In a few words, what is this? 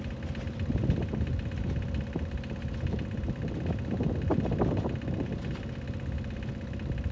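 wind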